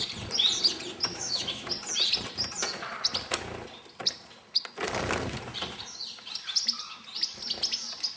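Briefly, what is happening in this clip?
A flock of star finches calling in their aviary: many short, high chirps overlapping throughout.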